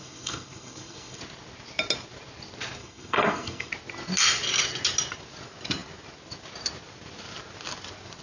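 Breakfast-table sounds: sparse clinks and taps of silverware against china and glass, with one sharper ringing clink about four and a half seconds in.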